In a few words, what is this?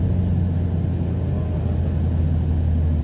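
car interior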